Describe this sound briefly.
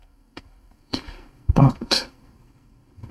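Scattered single clicks from a computer keyboard.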